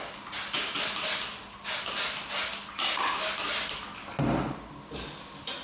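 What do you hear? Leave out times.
Hand trigger spray bottle squirting cleaning spray into a clear plastic tube bird feeder.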